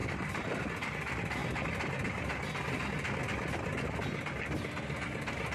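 Boat engine running steadily, with a constant rush of noise over it.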